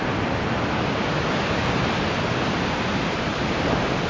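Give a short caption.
Large 7–9 ft ocean surf breaking, a continuous even wash of wave noise with no distinct single crashes.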